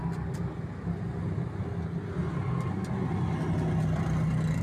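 Street traffic with a motor vehicle engine running close by, a steady low hum that grows somewhat louder about four seconds in. A few faint light clicks sit over it.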